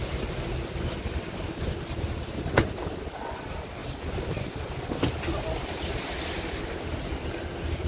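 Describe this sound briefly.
Sportfishing boat's engine running with a steady low hum, under wind buffeting the microphone and water rushing past the hull, with a few sharp knocks.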